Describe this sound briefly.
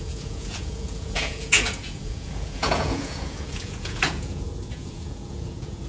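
A spatula clinking and scraping against a frying pan and plate as fried fish is lifted out: a few sharp knocks.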